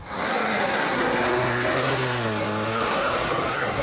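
Land Rover Defender 240d's 2.0-litre four-cylinder Ingenium twin-turbo diesel pulling hard under full-throttle acceleration in a 0-100 km/h run, the engine sound starting suddenly just after the start and holding strong.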